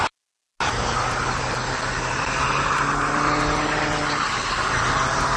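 Steady low drone of distant engine noise, with the sound dropping out completely for about half a second near the start.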